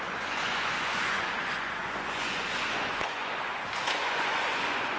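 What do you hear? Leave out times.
Ice hockey skates scraping and carving on the rink ice in waves, with a few sharp clacks of sticks on the puck.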